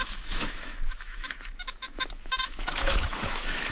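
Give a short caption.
A small hand digger chopping and scraping into stony forest soil and dry leaf litter, with repeated uneven strikes and the rustle of loosened earth and leaves: digging down to a deep metal detector target.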